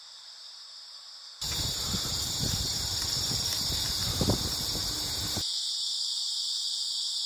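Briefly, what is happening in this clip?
A chorus of insects trilling steadily in a high, fine pulsing buzz.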